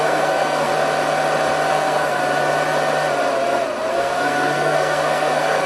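Water in a mug hissing and singing as a 200-watt electric immersion heater brings it toward the boil. The sound is a steady whirring hiss with a faint tone that wavers about two thirds of the way through.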